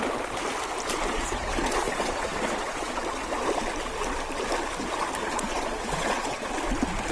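Small, shallow creek running over a gravel bed: a steady rush of water.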